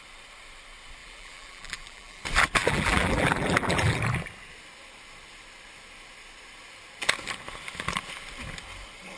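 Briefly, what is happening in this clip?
Mountain stream water rushing over rocks, heard close to the surface.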